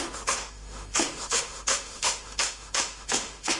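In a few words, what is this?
knife chopping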